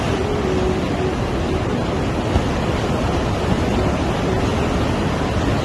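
Sea surf breaking on a rocky shore, a steady wash of noise, with wind buffeting the microphone.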